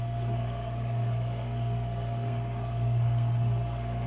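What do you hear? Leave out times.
Steady low hum with a fainter, higher steady tone above it and an uneven low rumble beneath.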